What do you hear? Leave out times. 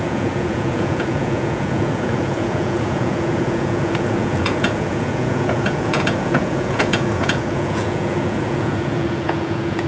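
A steady kitchen hum, one constant tone over even noise, with a few light clinks and taps of utensils against cookware.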